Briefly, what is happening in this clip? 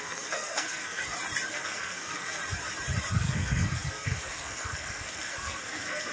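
Two people eating rice by hand from plastic plates: faint chewing and fingers working the food on the plates over a steady background hiss.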